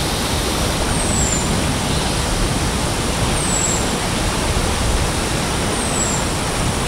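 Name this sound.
ambient noise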